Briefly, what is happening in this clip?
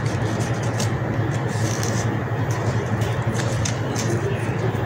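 Strips of green coconut palm leaf rustling faintly as they are folded and threaded through each other by hand, with scattered small clicks and scratches, over a steady low hum.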